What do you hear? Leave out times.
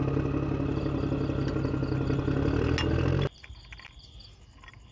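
Tractor engine running steadily at an even idle.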